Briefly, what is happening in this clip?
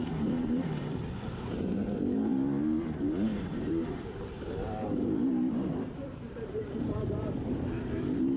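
Two-stroke hard-enduro motorcycle engine revving up and falling away again and again in quick throttle bursts while picking through rocks and logs, heard close up from the bike's onboard camera.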